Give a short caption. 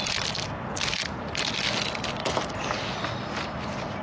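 Small camping gear being handled: plastic-wrapped packets rustle and crinkle in the hands, with a few sharp clicks and knocks as items are picked up and set down.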